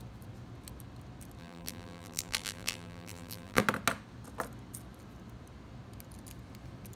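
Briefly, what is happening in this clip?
Scattered small metallic clicks and ticks of a steel pick being worked in a Master Lock TSA combination luggage lock without a tension tool.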